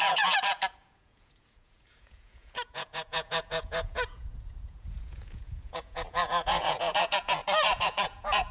Langel, Köln, Deutschland - Gänse / Goose
Laute Gänse.
Loud Goose.
Cologne, Germany, 3 March, 15:30